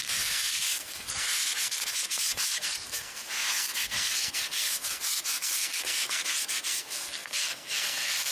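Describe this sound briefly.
Paper shop towel rubbing and scrubbing over the face of a new brake rotor in repeated wiping strokes, with scattered sharp crackles. The towel is cleaning brake parts cleaner and the factory oily film off the rotor surface.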